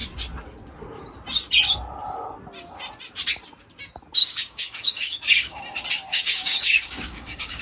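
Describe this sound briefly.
A flock of small aviary birds chirping.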